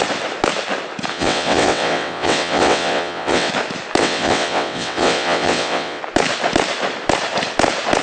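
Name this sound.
fireworks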